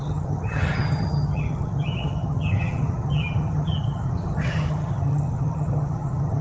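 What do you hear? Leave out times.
Outdoor ambience.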